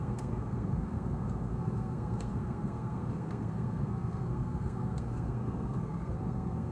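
Steady low background rumble, with a few faint small clicks from fingers working a flex cable connector onto an iPhone 6S logic board.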